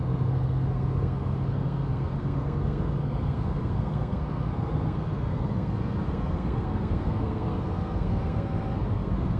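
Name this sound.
car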